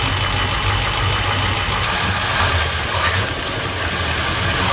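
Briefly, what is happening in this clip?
Warmed-up 454 big-block Chevy V8 (LS5) idling steadily.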